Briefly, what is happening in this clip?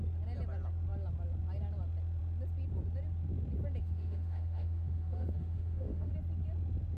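A speedboat's engine runs under way with a loud, steady low drone, and a woman talks over it throughout.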